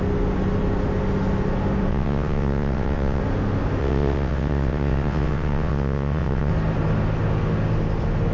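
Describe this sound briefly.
Intercity bus running steadily at highway speed, its engine hum and road noise heard from inside the cabin.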